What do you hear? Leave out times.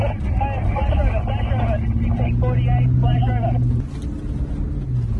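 Fire truck engine heard from inside the cab.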